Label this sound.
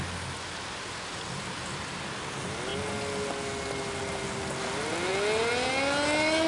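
siren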